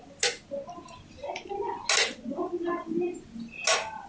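A steel spoon tapping against steel dishware while curd is dolloped onto papdi: three short, sharp clicks a little under two seconds apart, with faint soft sounds between.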